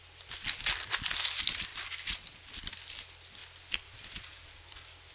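Sheets of paper rustling and crinkling as they are handled close to a microphone, in irregular crackles with a few sharp clicks.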